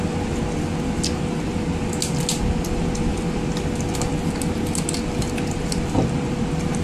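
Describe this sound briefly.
Eating by hand: mouth and finger sounds of chewing rice, crab and coconut-cooked cassava leaves, with short scattered clicks of lips and fingers.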